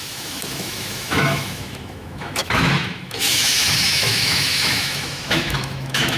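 Steel ratchet, extension and socket knocking and clinking as they are handled at a battery cable clamp. There are a few sharp knocks, with about two seconds of hissing rush in the middle.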